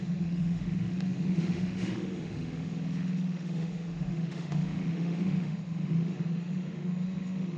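Steady low mechanical hum, like a motor or engine running, with a few faint ticks over it.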